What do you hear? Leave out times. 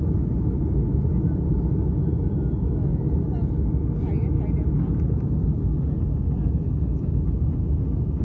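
Steady low roar of an airliner's cabin in cruise flight, the engine and airflow noise heard from inside at a window seat, unchanging throughout.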